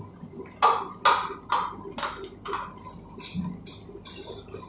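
Light handling noises at a kitchen stove: a run of five sharp clicks about half a second apart, then fainter rustles and taps.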